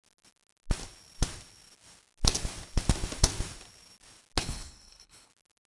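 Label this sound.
wrapping paper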